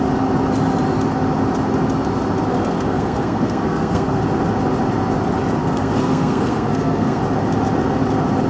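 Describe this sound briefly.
Steady cabin noise of a CRJ-700 jet in flight: its rear-mounted GE CF34 turbofan engines and the rushing air, heard from inside the cabin, with a steady low hum running through it.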